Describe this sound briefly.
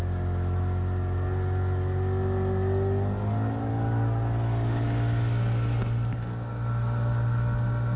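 A small river passenger boat's engine running steadily under way.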